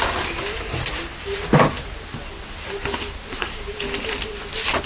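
Cardboard Kindle packaging being handled: knocks and scrapes, with a loud knock about two seconds in and another near the end.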